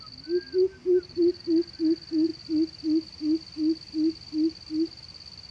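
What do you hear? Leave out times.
A coucal giving its deep hooting call.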